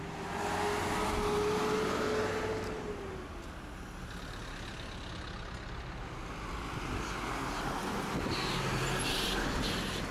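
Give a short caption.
Cars driving past close by in street traffic.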